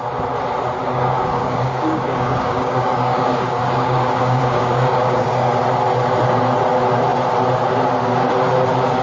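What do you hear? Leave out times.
PZL M28 twin-turboprop taxiing closer with both engines running: a steady propeller hum of several layered tones under a high, thin turbine whine.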